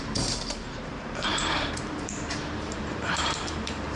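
Metal hand tools clinking in a steel tool chest drawer as a socket extension is picked out, with one sharp clink about half a second in, followed by softer handling scuffs.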